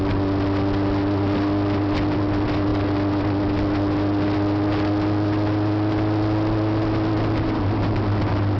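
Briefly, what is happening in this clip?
Motorcycle engine running at road speed under heavy wind rush on the microphone.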